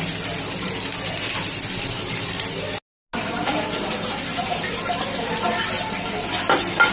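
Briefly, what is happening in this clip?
A wooden spatula stirring thick simmering dal in a pan.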